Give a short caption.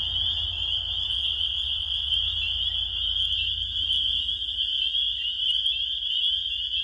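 Dense chorus of spring peepers: many high, short, rising peeps overlapping without a break.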